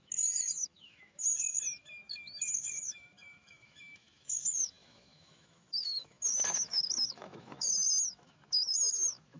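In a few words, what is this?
baby birds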